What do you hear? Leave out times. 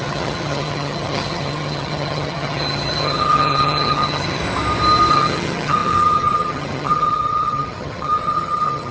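Heavy diesel machinery running in a silage clamp: a JCB loading shovel working the grass heap, with the engine's low rumble throughout.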